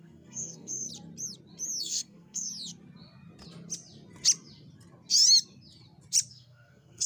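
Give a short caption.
Caged male sunbird singing.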